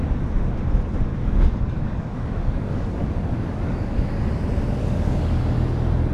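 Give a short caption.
Steady low rumble of vehicle engines and traffic, setting in after a moment of silence.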